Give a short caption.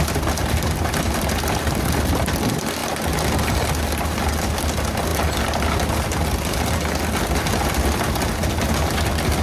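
Fishing boat's engine running steadily with a low hum, under a constant rushing noise.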